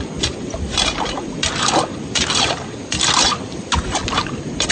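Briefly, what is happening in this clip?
A long metal digging bar striking and prying among river stones and gravel in shallow water.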